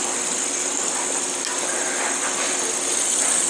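Fidget spinner whirring steadily, a faint even hiss, with one sharp click a little before the middle.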